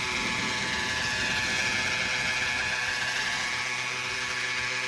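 Gas-powered 800-size Century RC model helicopter in flight: its engine and rotor run steadily, the pitch wavering slightly.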